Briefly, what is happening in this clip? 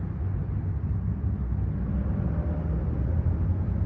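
2011 Infiniti M37x's 3.7-litre V6 idling steadily through a straight-piped exhaust: catless downpipes with the muffler and resonator deleted.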